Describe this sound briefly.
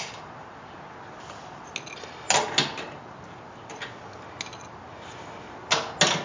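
Ratchet wrench tightening the nut on a generator wheel's axle bolt.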